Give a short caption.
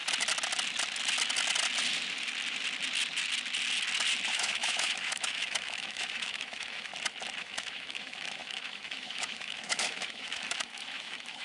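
Tyres of a Specialized Epic Pro mountain bike hissing and crackling as they roll fast over a dirt trail, with a dense run of small clicks and rattles from the bumps, picked up through the seat-post-mounted camera.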